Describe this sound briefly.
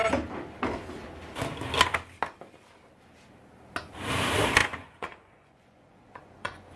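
Metal clanks and knocks from a stainless steel commercial oven and the aluminium tube pans of chiffon cakes being handled and pulled out of it.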